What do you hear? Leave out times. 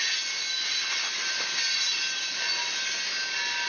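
Freight cars of a long manifest train rolling past: a steady clatter and rumble of steel wheels on the rails, with high-pitched squealing tones from the wheels that come and go.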